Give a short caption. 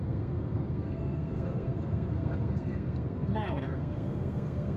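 Steady road and engine noise inside a car's cabin while it drives at highway speed.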